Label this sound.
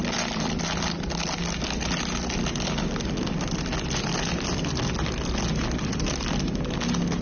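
plastic bag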